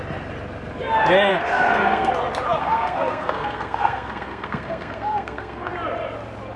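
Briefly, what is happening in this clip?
Players' voices calling and shouting across an outdoor football pitch during play.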